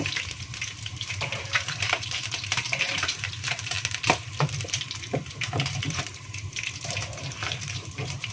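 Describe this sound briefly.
Hot oil sizzling steadily as small dried anchovies (teri) fry in a wok until golden. A wooden spatula stirs and scrapes, and a wire strainer ladle lifts the fish out to drain, giving frequent small clicks and knocks against the pan.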